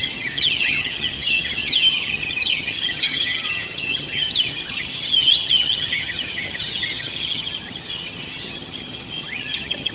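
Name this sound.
birds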